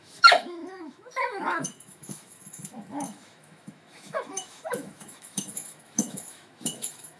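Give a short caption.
A boxer dog whining for food. Thin, high whines come first.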